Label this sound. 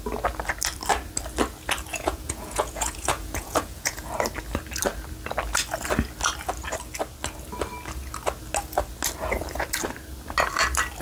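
eating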